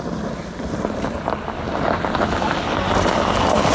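Scattered light clicks and crackling over a hiss, growing denser and louder through the second half: handling noise from working on a steel tent frame on gravel.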